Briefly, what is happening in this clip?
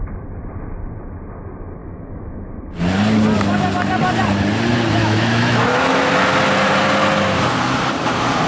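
Mitsubishi Pajero 4x4 engines revving hard under load on muddy off-road climbs, in a run of short clips cut together.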